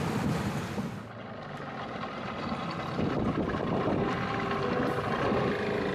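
A vehicle running, with a steady engine hum and road or wind noise. The sound changes abruptly about a second in.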